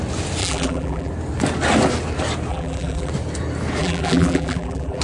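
Handling noises at a wire guinea pig cage, as a hand moves a foam shelter box: a few short knocks and scrapes, the loudest about four seconds in, over a low steady hum.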